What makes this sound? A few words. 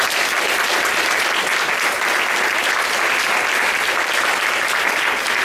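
audience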